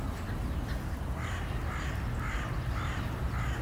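A crow cawing in the background: a series of about five hoarse caws, roughly half a second apart, over a low steady rumble.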